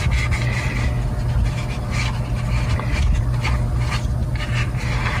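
A paper towel rubbing and wiping around a brake caliper piston and its rubber dust boot to clean off brake dust. It makes a run of short, irregular, dry scrubbing strokes over a steady low hum.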